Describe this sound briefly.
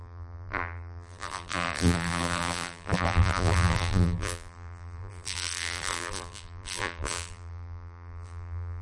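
A plastic Dell keyboard being handled and turned over, giving scattered sharp clicks and knocks.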